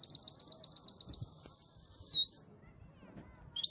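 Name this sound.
whistle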